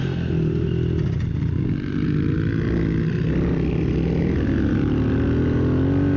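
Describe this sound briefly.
Small 110cc single-cylinder engine being ridden hard, its pitch rising and falling again and again as the throttle is opened and closed and the gears change.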